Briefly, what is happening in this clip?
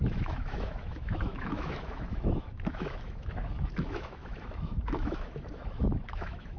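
Paddles of a two-person outrigger canoe stroking and splashing through the water in a steady rhythm, with water rushing along the hull. Wind buffets the microphone throughout.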